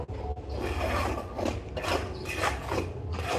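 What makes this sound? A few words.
scraping tool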